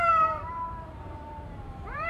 Tehran Province, Tehran, Yazdanniyaz, No., Iran - Street cats
14 October 2019, 18:34